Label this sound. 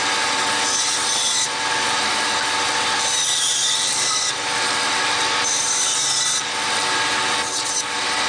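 wood block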